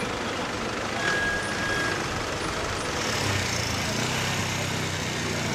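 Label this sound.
motor tricycle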